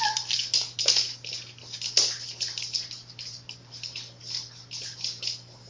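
Dog claws clicking and scrabbling on a hardwood floor as two small dogs play, a quick irregular patter of sharp taps, busiest in the first half.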